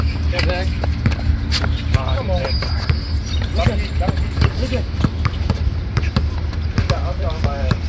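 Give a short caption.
A basketball bouncing on an outdoor concrete court during a pickup game, with sharp, irregular thuds throughout. Players' voices call out in the background.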